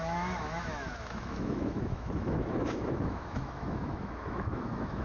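A chainsaw running, its pitch rising and falling as the throttle is worked, dying away after about a second and a half. Then a rough rustling, crackling noise follows, with two sharp cracks around the middle.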